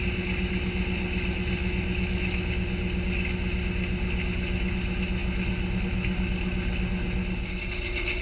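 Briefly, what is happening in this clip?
Whirlpool WTW4900BW high-efficiency top-load washer spinning its basket, heard from inside the tub: a steady motor hum with a whine.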